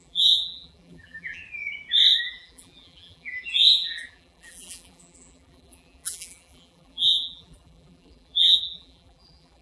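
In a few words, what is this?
bird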